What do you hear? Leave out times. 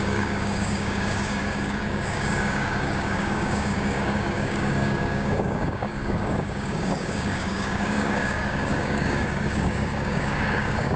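AgustaWestland AW109 Grand twin-turbine helicopter running on the ground with its rotor turning. It gives a steady turbine whine and rotor noise that holds an even level throughout.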